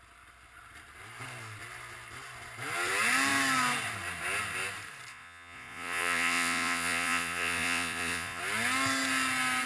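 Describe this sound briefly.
Snowmobile engine revving in repeated surges.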